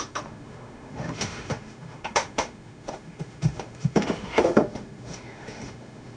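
Handling noise: a scattering of light clicks and taps, with a short, louder scraping rustle a little past the middle.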